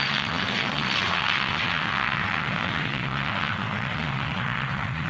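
Cessna CJ2+ business jet's twin Williams FJ44 turbofan engines running loud at high power: a steady jet rush with a low rumble and a thin high whine that slowly falls in pitch.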